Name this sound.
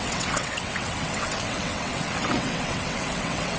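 sink drain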